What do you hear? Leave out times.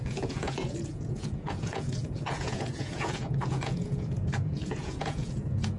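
Chopsticks stirring instant noodles in a saucepan, with many irregular clicks and scrapes against the pot's side, over a steady low hum.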